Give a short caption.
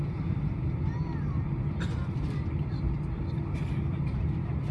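Cabin noise of an Airbus A320-214 taxiing, heard from a window seat beside the wing: the CFM56 engines run steadily at low power with a steady low hum, and sharp clicks come now and then.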